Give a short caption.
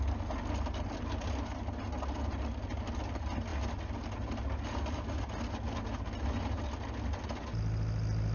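International Harvester 845XL tractor's diesel engine running as it pulls a meadow harrow.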